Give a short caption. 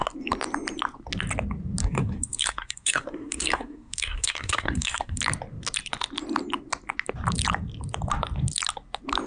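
Close-miked ASMR mouth sounds: rapid wet clicks and smacks.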